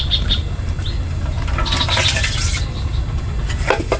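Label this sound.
birds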